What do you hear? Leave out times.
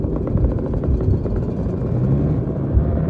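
A procession of classic two-stroke Lambretta and Vespa scooters riding past one after another at low speed, their small engines running together.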